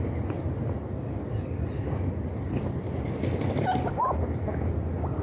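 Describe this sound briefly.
Ducks mating.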